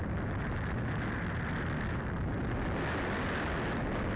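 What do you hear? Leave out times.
Airflow rushing over the microphone of a camera mounted on a flying RC glider: loud, steady wind buffeting, with a few brief surges of brighter hiss.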